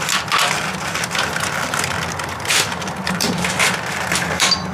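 Click-type torque wrench ratcheting on a cylinder head bolt, a series of irregular sharp clicks, during the first-stage tightening of the bolts to 37 foot-pounds in sequence.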